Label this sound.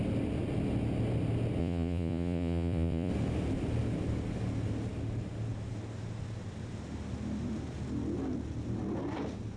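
boat engine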